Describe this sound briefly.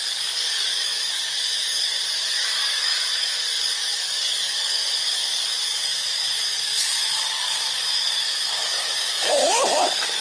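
Steady high hiss of forest ambience.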